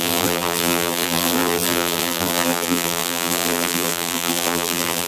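Shallow muddy stream water running steadily over and between rocks, with a few small splashes.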